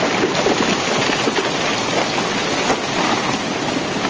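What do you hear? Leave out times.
Landslide of earth and trees crashing down into a lake: a loud continuous rushing with scattered cracks and splashing.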